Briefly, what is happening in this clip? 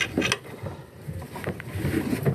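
Irregular knocks, clicks and scraping over a low rumble.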